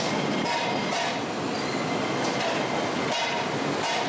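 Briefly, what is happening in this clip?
Iyo Railway 5000-series low-floor tram running past close by, its wheels clicking irregularly over the rail joints and points with a thin high squeal from the wheels on the track.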